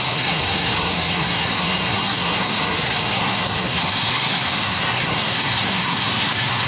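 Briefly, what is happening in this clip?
Gasoline engine of a homemade bandsaw sawmill running steadily at an even speed.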